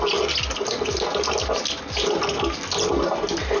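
Tap water running into an enamel sink while a toothbrush scrubs a small acrylic aquarium skimmer part under the stream, giving scratchy brushing and light plastic clicks over the flow, which dips briefly about halfway.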